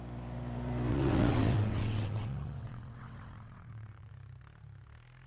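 ATV engine driving past, growing louder to its peak about a second in, then fading away with its pitch dropping as it goes.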